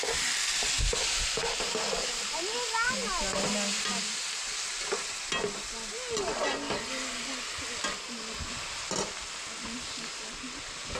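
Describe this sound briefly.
Food sizzling as it fries in a hot pan, with scattered clicks and scrapes.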